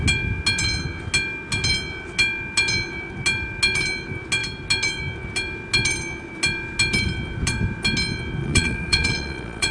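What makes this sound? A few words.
crossing bell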